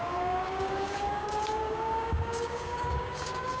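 Electric civil-defence siren sounding the city-wide alert during a test of the public warning system, several tones together gliding slowly upward in pitch. Two brief low thumps come about two and three seconds in.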